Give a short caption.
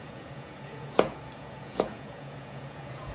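Kitchen knife chopping burdock root on a hinoki wood cutting board.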